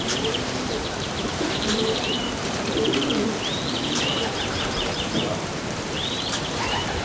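Racing pigeons cooing softly at the loft, with a small bird's high, rapid trilling calls repeating every second or so.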